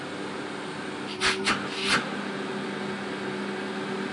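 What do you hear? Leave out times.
Sebo C2 Total canister vacuum cleaner running on its first switch-on, its motor sounding healthy. The running note grows slowly louder and higher.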